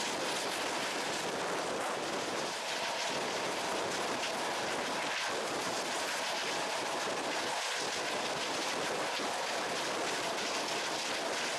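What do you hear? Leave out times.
A moving train running along the track: a steady loud rush and rumble of wheels on rails, with faint wheel clicks.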